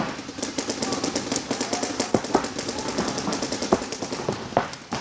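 Paintball markers firing in rapid streams, a dense run of quick pops with a few louder sharp cracks standing out.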